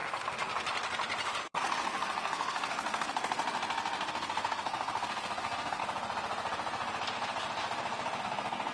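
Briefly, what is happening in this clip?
Concrete mixer drum turning with a loud, continuous rattling clatter.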